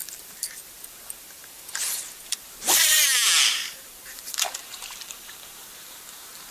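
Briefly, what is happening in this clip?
A cast with a baitcasting rod and reel: a few sharp clicks and a quick swish.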